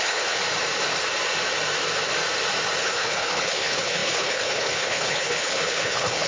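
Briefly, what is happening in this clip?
Bosch GCD 12 JL dry-cut metal saw with a carbide-tipped blade running at full speed and cutting through a 50 mm round bar of mild steel: a loud, steady motor run with the grinding of the blade in the steel.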